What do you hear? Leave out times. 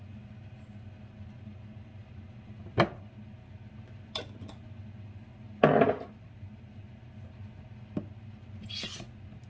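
An enamel food container and its plastic lid being handled on a countertop.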